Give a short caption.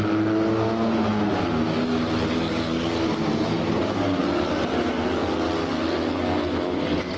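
Several Fiat 126p race cars' small two-cylinder air-cooled engines buzzing at high revs as they lap the track, overlapping notes rising and falling in pitch as the cars accelerate and lift.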